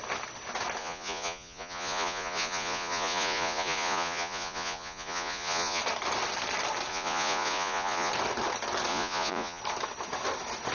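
Plastic chip bag crinkling and rustling in someone's hands, a dense crackle that lets up briefly about one and a half seconds in and stops shortly before the end.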